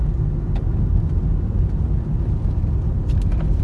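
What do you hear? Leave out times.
Road and engine noise of a moving car, heard inside the cabin.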